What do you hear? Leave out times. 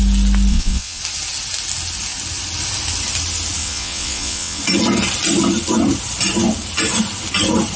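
Soybean and potato fry sizzling in a pan over a gas flame, with a steady low hum, broken by two short dropouts.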